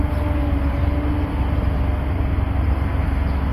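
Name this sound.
RC airplane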